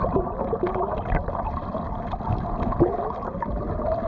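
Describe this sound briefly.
Heard underwater: muffled splashing, bubbling and gurgling from mallard ducks paddling and dabbling head-down for food just overhead, with now and then a falling bubbly sweep.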